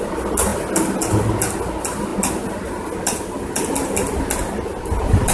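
Computer keyboard keys pressed one at a time: a dozen or so light, irregular clicks as figures are typed and Enter is pressed through a data-entry form.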